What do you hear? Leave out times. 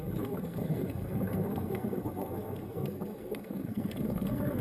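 Scuba diver's regulator exhaling, heard underwater through a camera housing.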